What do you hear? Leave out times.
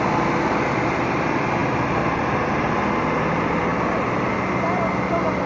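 Tractor diesel engines running under load as they haul a loaded trailer through deep mud, a loud steady drone.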